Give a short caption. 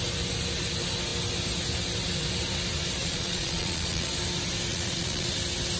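Steady mechanical hum and hiss of a large horizontal five-axis CNC profiler while its pallet changer slowly draws the pallet table out along the rails.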